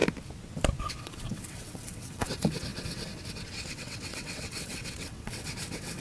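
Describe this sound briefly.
Pastel stick scratching across paper in runs of quick drawing and shading strokes, with short pauses between runs.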